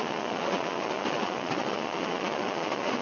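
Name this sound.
waterfall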